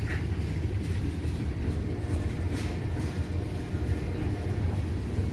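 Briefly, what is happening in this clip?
CSX freight train of covered hopper cars rolling past close by: a steady low rumble of wheels on the rails with occasional faint clicks.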